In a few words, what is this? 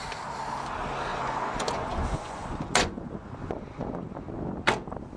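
car door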